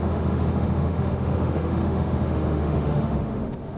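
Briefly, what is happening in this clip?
Dennis Arrow double-decker bus engine heard from inside the bus, working hard with a deep steady drone.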